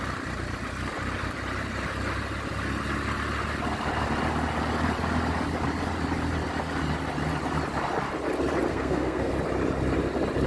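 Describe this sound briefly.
Motorcycle engine running under way on a dirt road, its pitch shifting now and then with the throttle, under steady rushing wind noise on the microphone.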